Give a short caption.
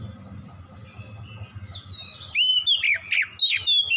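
Oriental magpie-robin singing.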